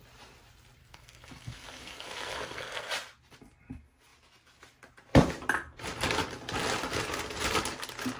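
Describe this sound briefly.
Plastic zipper storage bag crinkling and rustling as it is handled and sealed shut, with chicken legs in brine inside.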